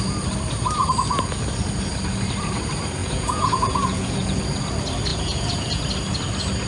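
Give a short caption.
Evening rural ambience.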